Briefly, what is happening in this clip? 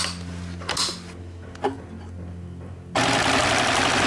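Bernina 830 sewing machine: a few sharp clicks as its stitch-setting lever is moved.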